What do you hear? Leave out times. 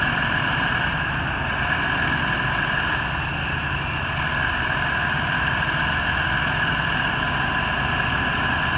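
Diesel engine of a fire department rescue truck idling steadily.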